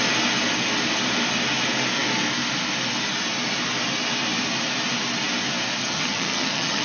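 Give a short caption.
Pink noise test signal played through a studio monitor loudspeaker: a steady, even hiss across the whole range, used as the excitation signal for a transfer-function measurement.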